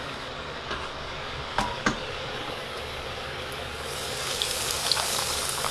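Battered mozzarella cheese dogs deep-frying in hot oil, with a crackling sizzle that grows louder from about halfway through. Two short knocks come about one and a half seconds in, over a steady low hum.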